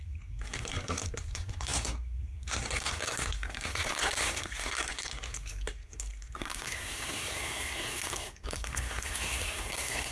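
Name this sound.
plastic bag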